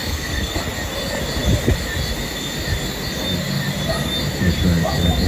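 Night ambience: steady high-pitched insect chirring over a continuous low rumble.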